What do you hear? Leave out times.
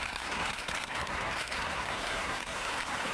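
Steady crackling hiss from riding a bicycle, picked up by a camera mounted on the bike: wind on the microphone and road vibration rattling through the mount.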